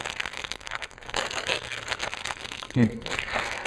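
Thin clear plastic parts bag being handled and pulled open, crinkling with a dense run of small crackles.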